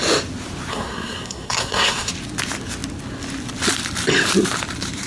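Paper napkin wrapped around a cutlery roll rustling and crinkling in the hands in scattered short bursts, with one sharp knock a little over three and a half seconds in.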